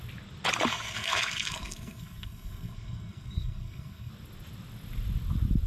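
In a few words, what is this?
fish splash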